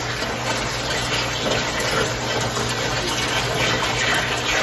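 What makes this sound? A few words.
pouring water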